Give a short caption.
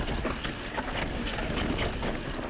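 Wind buffeting the microphone on a fast mountain-bike descent, with the tyres rolling over a rough dirt trail and many small knocks and rattles from the bike hitting bumps.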